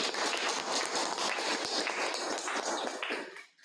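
A small group of people applauding, a dense patter of hand claps that fades out shortly before the end.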